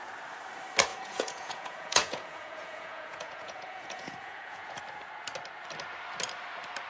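Clicks and knocks from an old-fashioned telephone being handled: two sharp knocks about one and two seconds in, then a scatter of light clicks as a finger presses at the phone.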